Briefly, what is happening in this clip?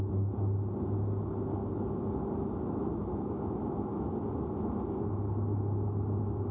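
De Havilland Canada Dash 8 Q400's Pratt & Whitney PW150A turboprops at takeoff power, heard inside the cabin next to the six-bladed propeller. A deep, steady propeller drone over runway rumble during the takeoff roll.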